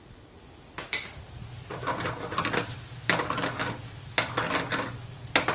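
A utensil knocks once against a pan, then stirs and scrapes through a reducing wine sauce in four strokes about a second apart.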